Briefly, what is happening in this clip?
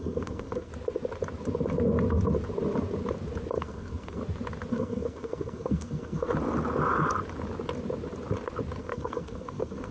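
Underwater reef ambience picked up through a speargun-mounted camera's housing: a dense crackle of irregular clicks over a faint steady hum.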